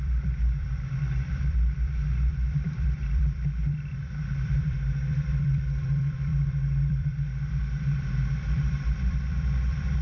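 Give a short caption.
Vehicle engine running under way, heard through a camera mounted on the vehicle, with a strong low rumble.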